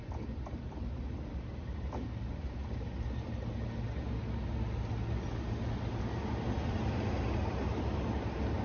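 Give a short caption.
Class 37 diesel locomotives drawing slowly into the platform.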